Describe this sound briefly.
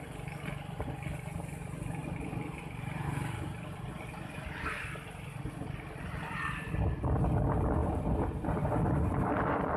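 Gusty wind rumbling on the microphone over a steady low hum.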